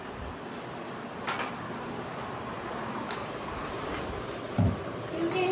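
Plastic wheels of a child's kick scooter rolling on a tiled floor, with a few sharp clicks and one low thump near the end.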